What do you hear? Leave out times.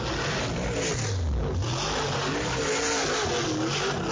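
Dirt late model race cars' V8 engines racing around the track, loud and continuous, with several engines overlapping.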